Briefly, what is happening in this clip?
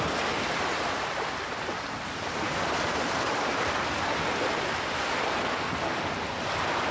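Ocean surf breaking and washing up a dark pebble beach.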